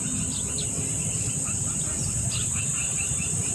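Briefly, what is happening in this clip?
Steady high-pitched buzz of insects.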